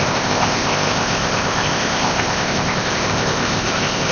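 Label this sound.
stream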